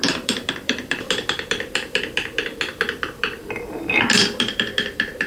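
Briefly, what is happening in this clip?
A glass marble rolling through a wooden marble run, clattering in fast, even runs of clicks as it spirals over a ridged bowl and rolls along wave-grooved wooden tracks, with louder knocks as it drops from one piece onto the next.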